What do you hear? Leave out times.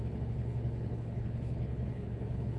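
Steady drone of a vehicle's engine and tyres while driving along a road at a constant speed, with a faint thin high whine drifting slowly up and down in pitch.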